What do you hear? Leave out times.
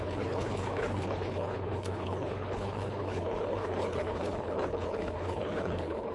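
Harley-Davidson Sportster SuperLow XL883L's 883 cc V-twin engine running under way, heard close with wind noise on the microphone.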